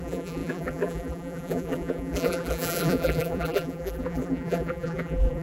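Metal whisk working in a glass bowl of eggs while hot milk mixture is ladled in to temper them: faint, irregular light clicks and taps.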